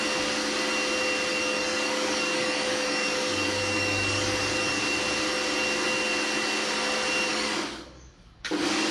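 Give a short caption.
Karcher electric pressure washer running steadily, its motor whining over the hiss of the water jet.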